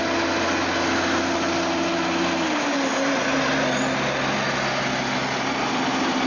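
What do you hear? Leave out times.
Heavy diesel truck engines of Kenworth prime movers labouring steadily under a heavy load on a slow uphill climb.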